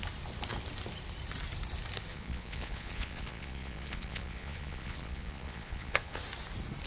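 Bicycle towing a kayak, rolling along asphalt: a steady low rumble, with a few sharp clicks and a louder knock near the end.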